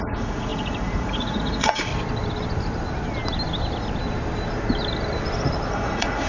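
A single shot from a Daystate Mk4 air rifle about one and a half seconds in, one sharp crack that kills a rabbit outright. A lighter click follows about four seconds later, with faint birdsong chirps in the background.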